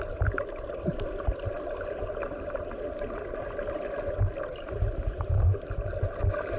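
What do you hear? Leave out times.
Muffled underwater sound heard through a waterproof camera housing: water rushing and gurgling with scuba exhaust bubbles and scattered clicks.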